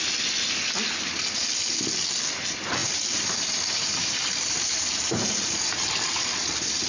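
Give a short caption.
Warm tap water running steadily into a stainless steel sink and splashing over a soaked wool bundle as hands squeeze it, with a few faint clicks.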